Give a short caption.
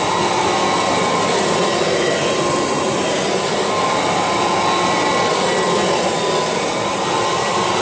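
Kirby Legend II upright vacuum cleaner running at full speed: a steady, noisy motor whine over a rush of suction.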